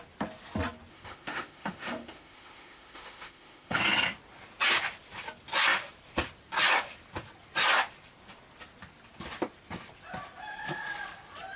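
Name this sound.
trowel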